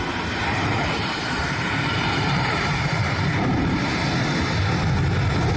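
Jet engines of a twin-engine airliner at takeoff thrust during the takeoff roll: a steady, loud roar.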